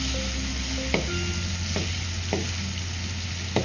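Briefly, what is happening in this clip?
Diced tomato, onion and bay leaves sizzling in a non-stick wok while a wooden spatula stirs them.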